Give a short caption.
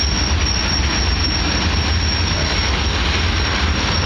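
Freight train of hopper cars rolling past close by: a steady rumble and rattle of steel wheels on the rails.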